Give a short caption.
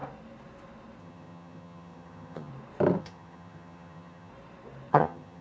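Heavy glass Pilot Iroshizuku ink bottles set down one at a time on a wooden desktop, giving separate knocks.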